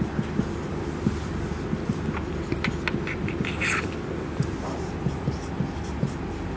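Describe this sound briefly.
Marker pen writing on a whiteboard: irregular light taps and short squeaky strokes as letters are drawn.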